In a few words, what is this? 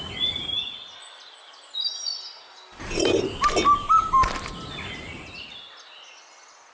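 birds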